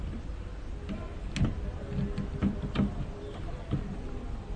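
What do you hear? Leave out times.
A hand blade scraping and scratching at a copper trace on a circuit board in short, irregular strokes, cutting through the track.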